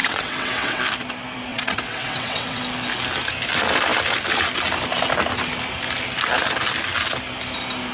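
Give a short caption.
Shark upright vacuum cleaner running over carpet, sucking up a scattered pile of small hard bits and lint that rattle and crackle through the nozzle in dense runs of clicks over the motor's hum.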